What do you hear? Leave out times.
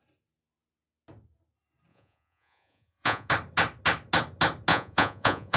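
A hammer peening a boat rivet over its burr in a wooden dory's sheer strake. There are a few single knocks first.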